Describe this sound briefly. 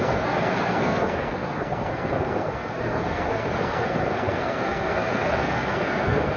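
Vintage Claas Matador combine harvester running at work while cutting and threshing standing wheat.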